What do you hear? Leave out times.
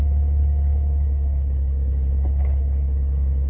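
2008 Jeep Wrangler JK's 3.8-litre V6 starting through a Flowmaster 40 Series exhaust.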